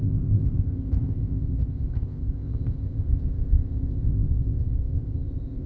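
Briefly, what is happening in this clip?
Steady low road and engine rumble inside a moving Honda car's cabin, with a few faint clicks.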